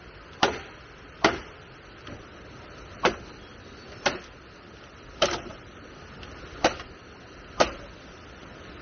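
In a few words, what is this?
chopping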